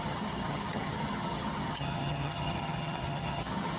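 Multimeter continuity beeper sounding one steady high-pitched beep for about a second and a half, starting about two seconds in: the probes across two matching lead posts have found a closed connection.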